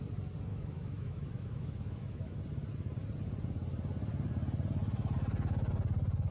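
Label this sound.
vehicle engine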